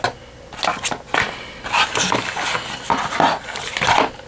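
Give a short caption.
Small cardboard toothpaste carton being opened by hand.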